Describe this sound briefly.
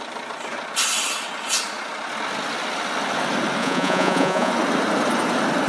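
Snowplow truck working through deep snow.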